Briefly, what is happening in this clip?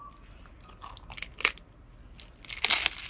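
Crunching and chewing of cream cheese toast close to the microphone: a scatter of short, crisp crunches.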